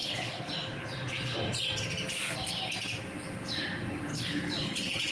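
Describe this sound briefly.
Small birds chirping: a busy run of many short, high chirps, several overlapping, over a low steady background hum.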